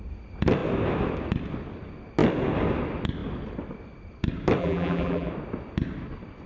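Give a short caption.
Europyro EP-5002A 49-shot fireworks battery firing shot after shot.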